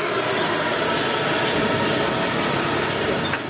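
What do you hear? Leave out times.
Stir-frying in a large aluminium wok over a gas burner: a steady burner roar and sizzling, with a metal spoon now and then clinking against the pan.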